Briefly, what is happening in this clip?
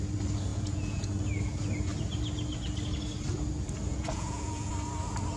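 Outdoor ambience of insects droning steadily over a low steady rumble. A few thin whistled calls come through.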